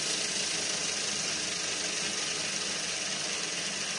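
3D-printed three-phase electric motor spinning a propeller at speed: a steady whir with a hiss above it, easing off slightly in level.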